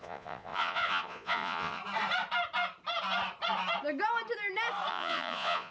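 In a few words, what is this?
goose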